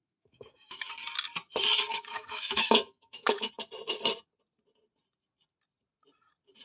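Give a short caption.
Metal clinking, rattling and scraping in several bursts with quiet gaps between, as the metal case of an old power supply is handled and worked with a screwdriver.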